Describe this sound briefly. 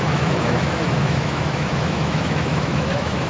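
Steady rain falling on a wet street, an even hiss of drops.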